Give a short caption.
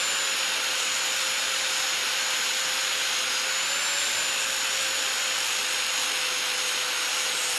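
A few light clicks.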